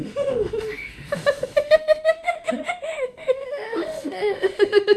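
A man laughing at length, a rapid run of pulses on a held pitch that drops lower partway through.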